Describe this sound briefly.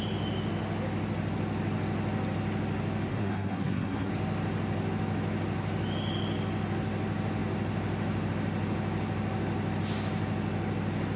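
Diesel-electric locomotive (KAI CC 206) engine running with a steady low hum as the locomotive moves slowly along the station track. Two short high squeals come early, and two sharp clicks come later.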